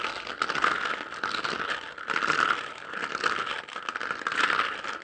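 Clear plastic surprise-egg capsules clattering against each other and the bowl as hands rummage through and stir them: a dense, continuous rattle of small plastic knocks.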